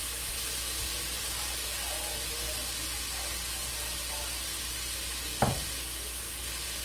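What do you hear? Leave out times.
Ground beef sizzling in a pot as a wooden spoon breaks it up and stirs it, with a steady hiss of frying.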